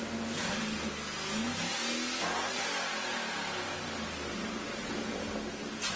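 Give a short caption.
Swapped 5.3-litre LS V8 in a 1988 Chevrolet Caprice, running through modified truck headers, an H-pipe and Thrush Turbo mufflers. It idles and is blipped up and back down a few times.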